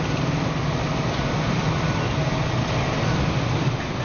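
Steady rumble of motorcycle engines in close traffic at a railway level crossing, with a low engine drone throughout.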